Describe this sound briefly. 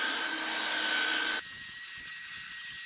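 Cordless DieHard drill spinning a 1500-grit sanding disc against a wet plastic headlight lens: the wet-sanding stage of a headlight restoration.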